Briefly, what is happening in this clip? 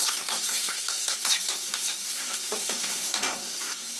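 Chopped garlic and onion sizzling in hot oil in a metal wok, stirred and scraped with a metal spatula.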